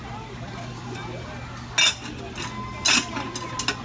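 Two sharp metallic clanks about a second apart, like pots or other metal objects knocked together, the second leaving a brief ringing tone.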